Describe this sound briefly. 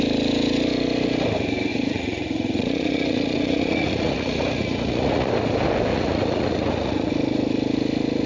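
Dirt bike engine running under the rider.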